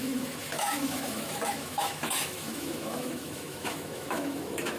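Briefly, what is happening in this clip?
A spatula stirring and scraping thick masala as it fries in oil in a kadhai, with a steady sizzle underneath.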